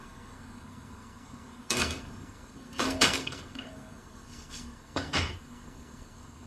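A metal tin of oats clanking against the gas stove's metal grate as it is handled and set down: three short clatters a second or two apart, the last the sharpest pair of knocks.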